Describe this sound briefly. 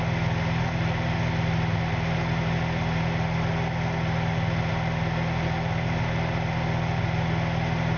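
Cessna 172's piston engine and propeller droning steadily in cruise flight, with air rushing past the outside of the plane.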